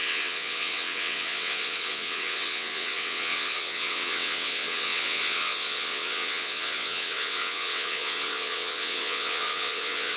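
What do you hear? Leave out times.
Handheld variable-speed electric sander with coarse sandpaper working along the edge of a wooden beam, easing the corner.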